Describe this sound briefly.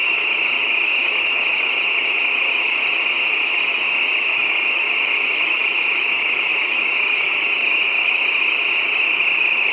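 Oxy-acetylene torch with a #3 tip burning with a steady hiss as it heats a copper tube in a condenser coil to braze a leak with silver solder.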